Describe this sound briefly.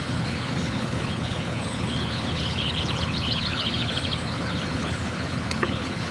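Pasture ambience.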